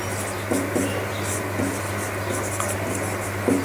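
Marker pen writing on a whiteboard: a few faint, short strokes spread through, over a steady low hum.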